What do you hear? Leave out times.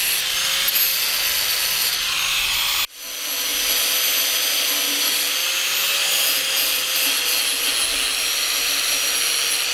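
Handheld angle grinder running steadily, its disc grinding the steel of a mower deck.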